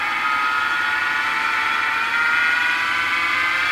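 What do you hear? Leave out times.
Little Machine Shop 3990 HiTorque mini mill's 500 W spindle motor and drive running, its whine rising steadily in pitch and growing a little louder as the spindle speed is turned up from about 1,100 to 1,600 RPM.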